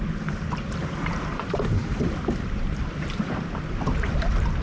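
Steady low rumble of wind and water around a small fishing boat, with a few faint clicks and knocks scattered through it.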